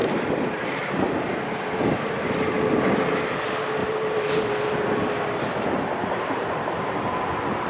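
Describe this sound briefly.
MLW MX627 diesel locomotive working as it hauls a freight train past, its ALCO 251 engine running steadily.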